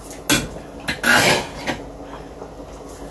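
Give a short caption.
A metal spoon scraping and knocking against a grinding bowl and the rim of a saucepan while mashed cocoyam is scooped into soup. There are about five sharp clinks, with two short scrapes between them.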